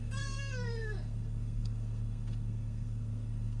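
A young child in the back seat gives one short, high, drawn-out cry that slides down in pitch, lasting about a second near the start. Under it runs the steady low hum of the idling car.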